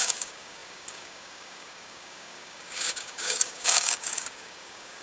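Short bursts of scraping or rubbing noise over a faint steady hiss: one right at the start, then a longer cluster about two and a half to four seconds in.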